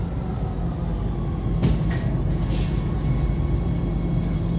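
Metro train heard from inside the carriage, slowing as it pulls into a station: a steady low rumble with an electric motor whine falling in pitch, and a sharp click about one and a half seconds in.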